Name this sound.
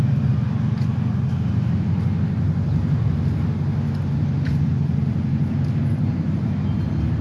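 vehicle engine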